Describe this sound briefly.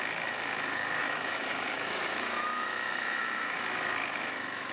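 Yamaha ATV engine running steadily under way at a constant pace, with a steady high whine over the engine noise.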